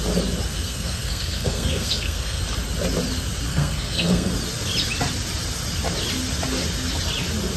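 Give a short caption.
Outdoor ambience: birds chirping now and then over a steady low rumble, with occasional scrapes of a garden spade on dry, sandy soil.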